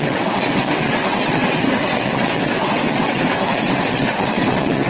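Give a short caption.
Indian Railways express train horn.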